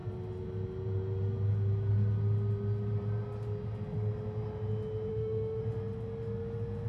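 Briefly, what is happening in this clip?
Mitsubishi IGBT three-level VVVF inverter on a JR West 223 series 2000 electric train, heard inside the passenger car as the train accelerates away from a station.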